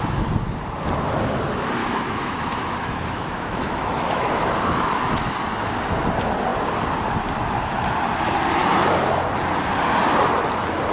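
Road traffic: cars driving along a two-lane road, with tyre and engine noise swelling twice as vehicles approach and pass. The sound dips briefly about a second before the end.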